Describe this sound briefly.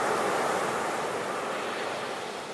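Sea waves breaking and washing in: surf that swells and fades in surges.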